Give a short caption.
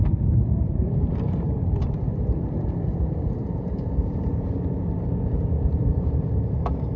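Steady low rumble of wind on the microphone with a faint distant engine drone, and a few light clicks from the sail's fittings being handled.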